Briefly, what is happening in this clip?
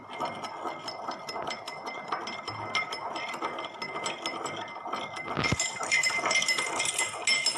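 Metal spoon stirring a powder into water in a drinking glass, clinking quickly and repeatedly against the glass.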